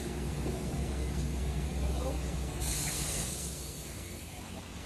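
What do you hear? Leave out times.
Large diesel coach buses running close by at a roadside stop, with a low steady drone.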